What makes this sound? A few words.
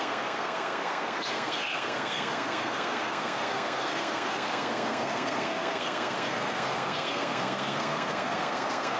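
bird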